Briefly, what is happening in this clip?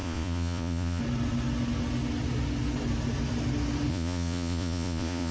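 Diesel engine and hydraulics of a Doosan 140W-5L wheeled excavator running steadily as the boom and the tiltrotator-mounted hydraulic breaker are moved, the breaker not striking.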